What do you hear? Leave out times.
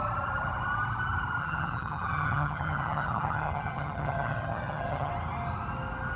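Several police sirens wailing at once from Fox-body Mustang SSP police cars driving past, the wails overlapping as they rise and fall, with a fast warble coming in at times. The cars' engines run low underneath.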